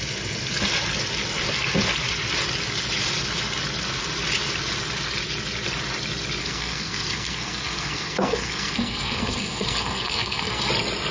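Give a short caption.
Kitchen tap water running steadily onto spring cabbage (bomdong) leaves in a bowl in a stainless steel sink, with splashing and leaf rustling as hands rinse them.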